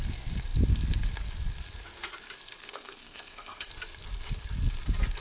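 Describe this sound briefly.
Chicken thighs sizzling in hot olive oil in a cast-iron Dutch oven over a wood-fired rocket stove: a steady frying hiss.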